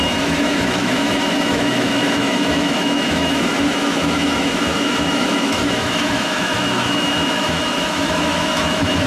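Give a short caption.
Pet grooming blow dryer running steadily, forcing air through its hose onto a wet, freshly shampooed toy poodle's coat: an even rush of air with a steady high whine.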